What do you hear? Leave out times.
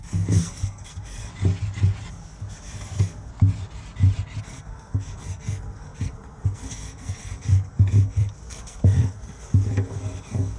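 A thick paint marker's tip dragged across ribbed wired glass, in a run of short, irregular scratchy rubbing strokes as letters are written.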